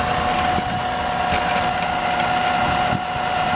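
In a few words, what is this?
fluid pump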